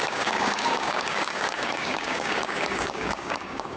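Applause: many hands clapping, the claps thinning out near the end.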